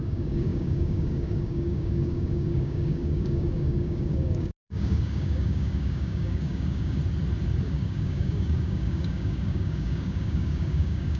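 Steady low rumble inside the cabin of a Boeing 747-8 on the ground after landing, with a faint steady hum in the first part. The sound drops out briefly about four and a half seconds in, then the same rumble carries on.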